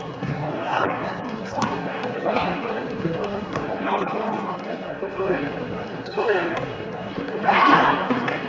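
Indoor futsal being played in a reverberant sports hall: the ball is kicked and bounces on the floor, shoes squeak briefly on the court several times, and players call out.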